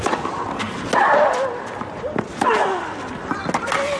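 Tennis rally on a clay court: sharp racket strikes on the ball and ball bounces, about every second, with a player's loud falling grunt on two of the hits.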